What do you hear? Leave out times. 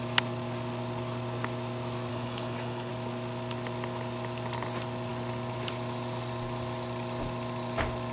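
Steady low electrical mains hum.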